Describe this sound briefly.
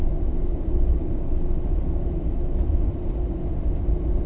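Airbus A320 cabin noise on the ground: a steady low rumble from the jet engines at low power with a constant hum, heard from inside the cabin. There is no rising spool-up, so the airliner is taxiing rather than on its takeoff roll.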